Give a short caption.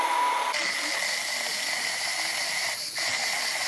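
Electric stick blender running in a glass beaker of oil, blending the base for a lavender salve.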